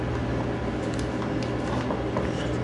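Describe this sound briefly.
Light clicks and taps of plastic PVC pipe fittings being handled and brushed with PVC cement, over a steady low hum.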